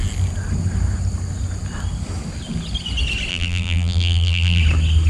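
Outdoor ambience of insects droning steadily at a high pitch, joined about two and a half seconds in by a louder, rapid chirring call, over a low rumble.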